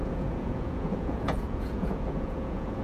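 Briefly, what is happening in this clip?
Tobu 30000 series electric train heard from inside motor car MoHa 33609, running at speed with a steady low rumble and a constant whine.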